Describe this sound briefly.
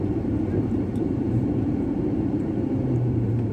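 A moving car's engine and tyres heard from inside the cabin: a steady rumble of road noise.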